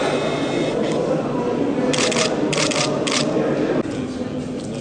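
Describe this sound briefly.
Indistinct voices of people talking.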